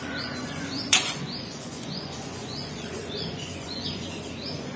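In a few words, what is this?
bird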